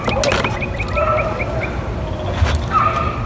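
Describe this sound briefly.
Scattered light clicks and knocks from hands working at a car door and its mirror mount.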